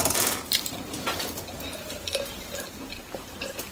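A glass mason jar of water rattling briefly as it is picked up, then faint sips and swallows as the water is drunk.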